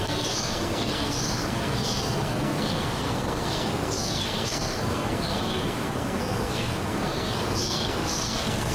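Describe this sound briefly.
Songbirds chirping in quick repeated bursts over a steady low background noise.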